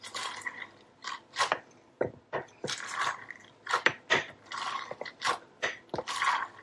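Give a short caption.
Sliced red onions being pressed down into a jar of lime-juice brine.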